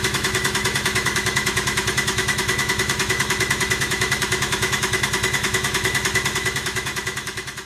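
Kubota D722 three-cylinder diesel engine going with an even, rapid pulsing beat and a steady whine, fading out near the end.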